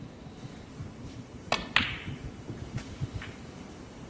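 Snooker cue tip striking the cue ball, then about a quarter second later a louder click as the cue ball strikes the blue, followed by a couple of faint ticks from the balls.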